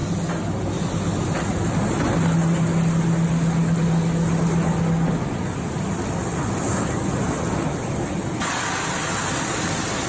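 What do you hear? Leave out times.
Hot rolling mill for steel bar running: a loud, steady industrial din of roller tables and mill machinery.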